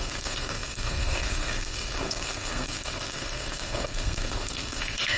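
Pieces of food shallow-frying in hot oil in an electric skillet: a steady sizzle with scattered crackles, and a few sharper pops near the end.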